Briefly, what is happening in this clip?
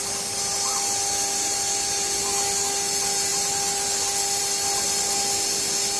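High-speed engraving spindle on a multifunction wood-turning and engraving machine running steadily with a constant whine while its small bit carves into a turned wooden spindle.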